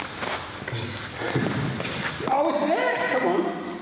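A man's voice in a large, echoing hall, mostly in the second half, with several short knocks and thuds from sparring on the training mats in the first half.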